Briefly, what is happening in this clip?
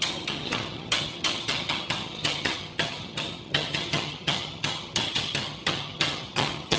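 A cooper hammering hoops down onto an oak cask.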